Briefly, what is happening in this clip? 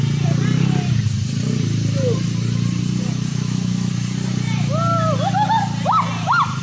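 Small ATV engine running as the quad is ridden.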